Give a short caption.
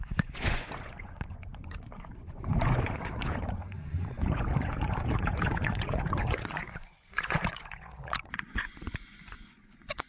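Underwater sound of scuba diving heard through a camera housing: exhaled bubbles from a diver's regulator gurgling past the microphone.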